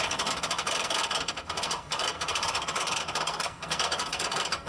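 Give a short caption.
Roller coaster lift chain and anti-rollback ratchet clattering in a rapid, steady run of clicks as the train is hauled up the lift hill.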